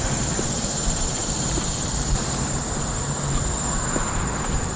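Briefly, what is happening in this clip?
Steady high-pitched trill of insects in summer vegetation, over a low rumble of wind on the microphone of a camera carried while walking.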